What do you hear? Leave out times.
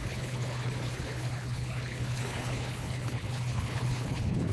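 Wind on the microphone over small waves lapping on a rocky riverbank.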